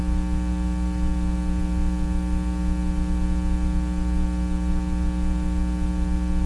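Steady electrical mains hum with a buzz of overtones, constant and unchanging.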